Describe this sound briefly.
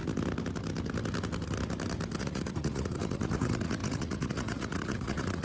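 Drag-racing funny car engines idling loudly and steadily, the exhaust a rapid rattle of pops.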